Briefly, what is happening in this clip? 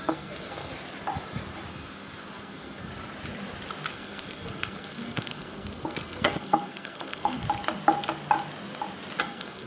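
Eggs frying in oil in a nonstick kadai, sizzling steadily while a wooden spatula stirs and chops them.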